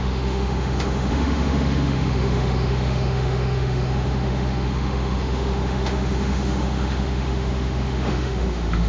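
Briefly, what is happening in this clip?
Komatsu D20P small bulldozer's diesel engine running steadily under work.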